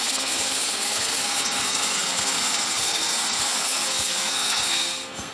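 Corded electric sheet-metal shear running steadily as it cuts a panel out of sheet metal, stopping about four and a half seconds in.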